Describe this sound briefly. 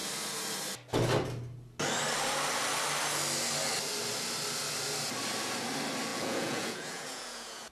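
Abrasive chop saw with a cut-off wheel cutting through square steel tubing.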